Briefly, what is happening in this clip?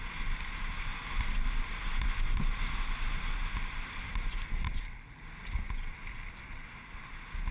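Wind rushing over a helmet camera's microphone at riding speed, with frequent low thumps and rattles from a chainless Specialized Demo downhill mountain bike running over a bumpy dirt trail.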